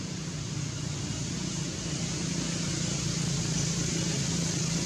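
Steady low engine rumble of a motor vehicle, growing a little louder partway through.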